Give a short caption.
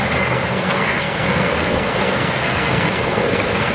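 Heavy diesel engine of a Vervaet Beet Eater 617 self-propelled sugar beet harvester running steadily under load while it lifts beet, a continuous deep drone with no break.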